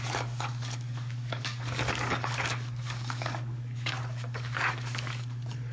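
Thin Bible pages being turned and rustled in a run of short, soft strokes, over a steady low electrical-type hum.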